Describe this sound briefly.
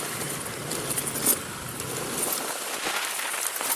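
Motorcycle riding along the road: a steady engine hum under the rush of wind on the microphone.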